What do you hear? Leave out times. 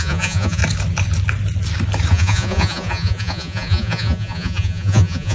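A baby goat pulling at and chewing fresh grass: faint, irregular small crunches and rustles, over a low steady hum.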